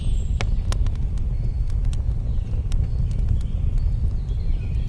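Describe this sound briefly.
Small birds singing and chirping on and off over a steady low rumble of outdoor ambience, with a few sharp clicks.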